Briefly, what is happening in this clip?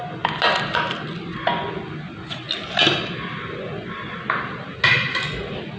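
Steel spoon clinking and knocking against a stainless steel mixer jar while chunks of frozen milk are scooped in: about seven sharp clinks, each with a short ring.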